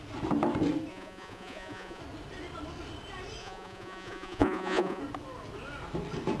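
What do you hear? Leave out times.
Handling noise.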